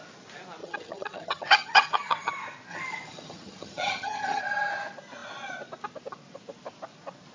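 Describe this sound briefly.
Junglefowl rooster crowing.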